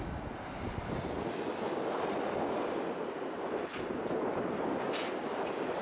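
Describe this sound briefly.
Jet engines of a Boeing 737-800 on its takeoff roll.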